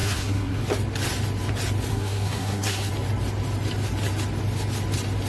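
Plastic-gloved hands kneading and folding soft bread dough on a silicone baking mat: faint rustling of the glove plastic and soft squishes of dough, with one short tap about half a second in, over a steady low hum.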